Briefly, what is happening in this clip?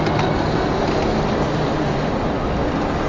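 Steady city traffic noise heard from a moving bicycle, with cars and box trucks running in the lanes beside the bike lane.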